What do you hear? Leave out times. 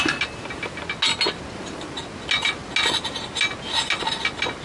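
Irregular metal clicks and clinks as a wrench works on a Coleman Peak 1 gasoline stove and its small metal parts are handled and set down on an aluminium tray.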